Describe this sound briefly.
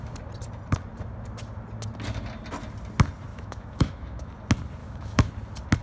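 Basketball dribbled on a concrete driveway.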